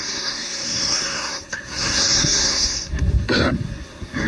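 Strong storm wind: a steady high hiss of wind, then gusts buffeting the microphone with a low rumble from about three seconds in, the loudest just after that.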